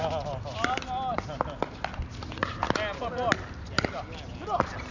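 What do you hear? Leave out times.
Pickleball paddles striking a plastic pickleball during a rally.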